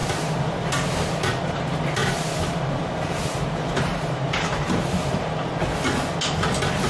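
Irregular knocks and clicks of things being handled at a kitchen bench, about a dozen of them spread unevenly, over a steady low hum.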